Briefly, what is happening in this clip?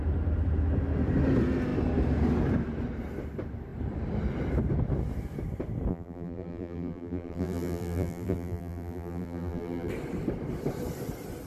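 NJ Transit Comet V commuter train pulling into a station.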